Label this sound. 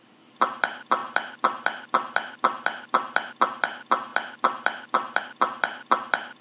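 clicks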